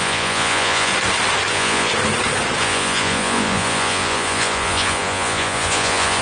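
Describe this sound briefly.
Model goods train rolling along the track: a Hornby Jouef 141 TA steam locomotive model hauling freight wagons, running with a steady rolling rattle and many small clicks from the wheels on the rail joints.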